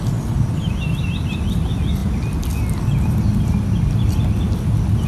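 A dog licking and nosing at a raw whole lake herring, with a few soft wet clicks, over a steady low rumble of outdoor background noise.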